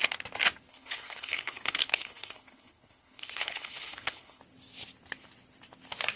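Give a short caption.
Paper pages of a handmade junk journal rustling and crinkling as they are turned and smoothed flat by hand, in a series of rustles at irregular intervals.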